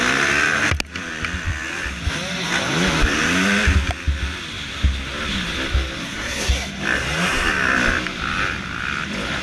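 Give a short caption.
Motocross bike engine heard from onboard, revving up and dropping back again and again as the rider accelerates and shifts, with other dirt bikes' engines close by.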